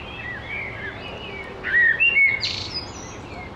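Small birds chirping and twittering in short calls, with a livelier cluster about one and a half seconds in, followed at once by a brief swish.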